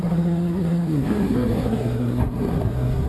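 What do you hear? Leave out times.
Race car engine heard from inside the cockpit over road and wind noise.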